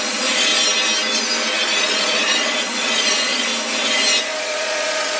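Belt grinder running with a steel sword blade pressed against the abrasive belt: a steady grinding hiss over the belt's running tone. Near the end the grinding hiss drops off, leaving the belt's steady hum.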